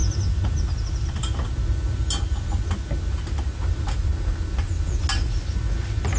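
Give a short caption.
Scattered knocks and clicks of a wooden chair and an aluminium ladder as the chair is carried up a ladder and set onto a platform.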